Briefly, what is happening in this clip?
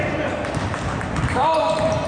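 A basketball bouncing on a hardwood gym floor during play, with players and spectators calling out and shouting throughout.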